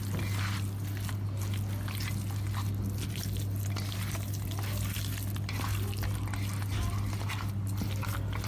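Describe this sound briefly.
Hands squishing and rubbing raw chicken leg pieces coated in wet ginger-garlic paste in a steel bowl: soft, irregular wet squelches and small clicks, with a few sharper clicks, over a steady low hum.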